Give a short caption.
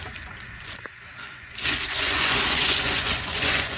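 Clear plastic packaging bags crinkling and rustling as grinder parts are unwrapped, in spells.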